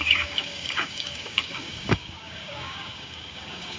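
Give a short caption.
Dal vadas frying in hot oil in a kadai.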